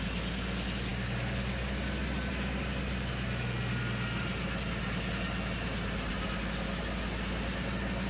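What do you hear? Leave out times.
Frick circular sawmill running steadily as a red oak log is fed past the large circular blade on the carriage.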